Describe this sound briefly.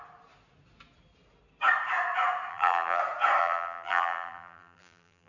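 Dog barking in two runs of quick repeated barks.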